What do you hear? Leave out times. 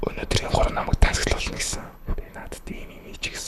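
A man whispering close to a microphone, in short phrases with pauses.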